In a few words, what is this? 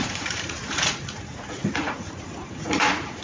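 clicks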